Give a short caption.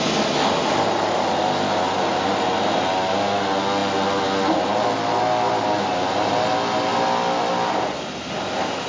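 Sawmill machinery running steadily: the chain log conveyor feeding a log into the saw, with a pitched whine that wavers up and down as the saw works.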